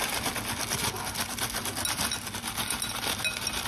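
Frozen green peas poured into a glass bowl over chopped vegetables and chicken: a dense, continuous rattle of many small pellets striking glass and each other.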